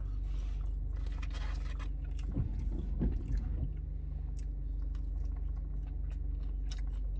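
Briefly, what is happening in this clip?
Steady low hum of a car's idling engine heard inside the cabin, with a man chewing a bite of breaded chicken strip: scattered small crunches and mouth clicks.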